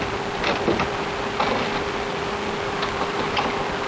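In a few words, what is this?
clicks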